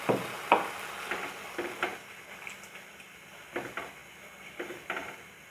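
A spoon stirring watery tomato-cashew gravy in a nonstick kadhai, knocking and scraping lightly against the pan at irregular moments, in two clusters about three seconds apart, as the added water is mixed in.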